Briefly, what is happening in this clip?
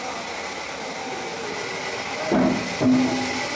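A machine motor running with a pitch that shifts up and down.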